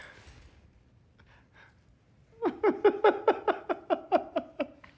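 A man's breathy exhale, then, about two and a half seconds in, a quick run of rhythmic, pitched laughter at about five or six 'ha's a second, fading near the end.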